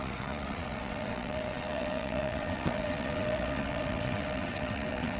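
Steady mechanical hum with a thin, steady whine that comes in about half a second in, and a light click about two and a half seconds in.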